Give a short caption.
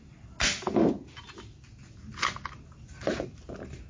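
Plastic toy dart revolver snapping sharply several times as its hammer and trigger are worked, with lighter plastic clicks of handling between.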